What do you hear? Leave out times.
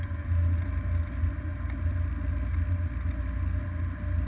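Golf cart driving along a paved road, recorded from a camera mounted on the cart: a loud, steady low rumble with occasional clicks and rattles.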